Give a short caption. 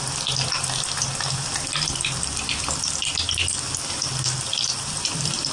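Chicken and vegetable cutlets frying in shallow oil in a frying pan: a steady crackle of small pops, with a louder hissing sizzle several times as another egg-dipped cutlet is laid into the hot oil.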